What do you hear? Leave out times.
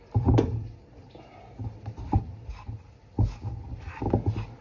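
Hands working raw chicken pieces through flour in a ceramic bowl, with several dull knocks as the pieces and bowl bump against the bowl and the wooden counter.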